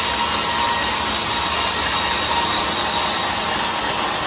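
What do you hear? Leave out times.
Large band sawmill cutting through a teak log.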